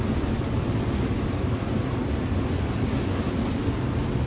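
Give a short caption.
River motor ship under way: its engine hums steadily underneath water rushing along the hull, with wind buffeting the microphone.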